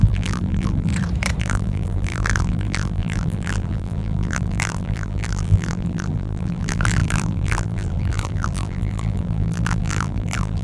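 Raccoon dog crunching and chewing dry food bits, a quick irregular run of crisp crunches over a low steady rumble.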